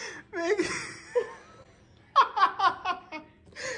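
A person laughing in several short breathy bursts, with a quick run of about six or seven 'ha-ha' pulses about two and a half seconds in.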